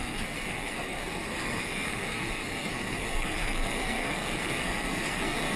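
Steady rushing of river rapids ahead. A couple of louder paddle splashes come about three and three and a half seconds in.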